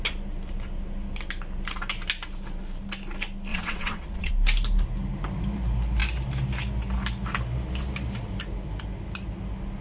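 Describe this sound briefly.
Thin metal prying pick sliding and clicking along the glued edge of a Redmi Note 8's glass back cover as it is worked open, with scattered sharp clicks and short scrapes.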